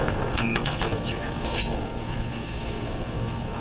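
Steady wind noise on the microphone, with a few faint bird chirps and light clicks in the first couple of seconds.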